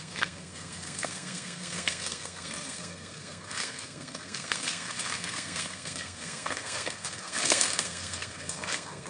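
Leaves and dry twigs rustling and crackling as someone moves through scrub and handles the branches, with a louder burst of crackling about seven and a half seconds in.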